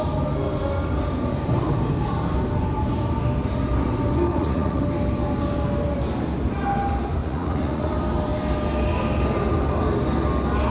Kaunas, Lithuania, Marina Abramović’s exhibition
A walk in the first hall of Marina Abramović’s exhibition "Memory of Being".
26 July 2022, ~11:00